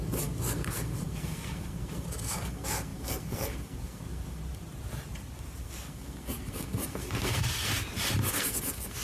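Pencil scratching on paper in quick sketching strokes, coming in short clusters, with the loudest strokes near the end.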